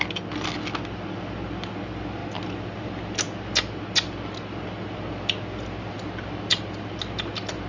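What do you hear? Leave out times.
Raw black crabs being tossed with seasoning in a bowl.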